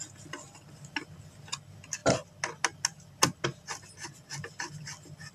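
Small screwdriver working the brass terminal screws of switches as a phase wire is clamped in, giving faint irregular metal clicks and ticks, a few louder ones about two and three seconds in.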